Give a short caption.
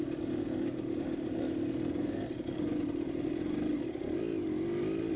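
2006 KTM 200 XC-W's two-stroke single-cylinder engine running under load, its pitch wavering up and down with the throttle.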